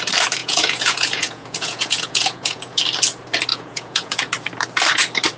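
Plastic bag of shredded cheese crinkling and crackling as it is handled and put away, in irregular bursts that stop just before the end.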